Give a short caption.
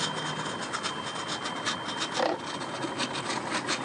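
Yamaha VX250 outboard motor running at low speed as the boat idles away from the dock, with other boat motors around it: a steady, noisy drone.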